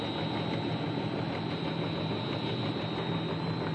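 Snack production line machinery running steadily: a dough sheeting and disc-cutting line giving an even mechanical noise with a thin high whine over a low hum.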